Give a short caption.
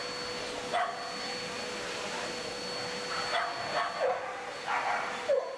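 Dogs barking in short, irregular calls, a dozen or so, over the steady hum of a busy show hall.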